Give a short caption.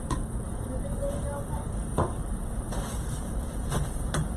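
A few light, sharp knocks and clicks as ribbon spools are picked up and set down on a craft cutting mat.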